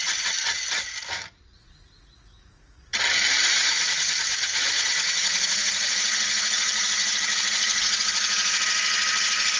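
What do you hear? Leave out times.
Lionel 318 Standard Gauge locomotive's freshly fitted replacement electric motor and gears running on a test with a loud whir.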